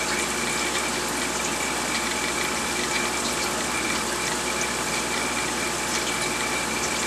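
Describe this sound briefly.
Steady water noise of an aquarium's filter and pump running, with a faint steady high-pitched whine.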